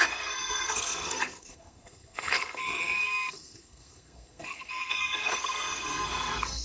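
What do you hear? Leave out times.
Electric motor and drivetrain of a scale RC rock crawler whining as it creeps up rock, several steady high tones over a low grinding rumble.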